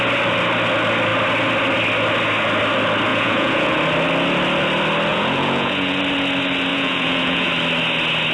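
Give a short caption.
Motorcycle engine running hard along a twisting mountain road, its pitch climbing and falling with the throttle through the bends.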